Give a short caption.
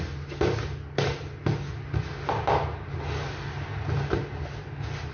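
Wooden spoon scraping and knocking irregularly against a plastic mixing bowl while stirring flour and water into bread dough, over a steady low hum.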